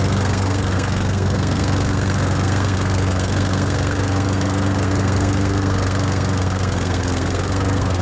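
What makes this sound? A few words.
lawn mower engine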